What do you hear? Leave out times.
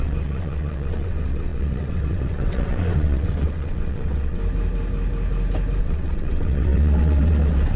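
Ford 7.3 Powerstroke V8 turbo-diesel running in a 2001 F550 on the road, heard from inside the cab with steady road and engine rumble.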